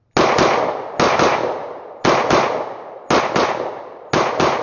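Sig P320 XCompact 9mm pistol firing ten shots as five quick pairs, each pair about a second after the last. Each report rings out and fades.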